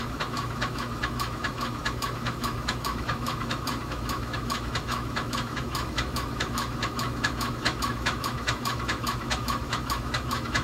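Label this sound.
ticking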